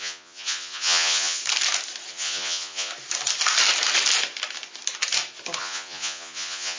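A chocolate bar's paper wrapper and inner foil wrap crinkling in several rustling bursts as they are torn open and unfolded by hand.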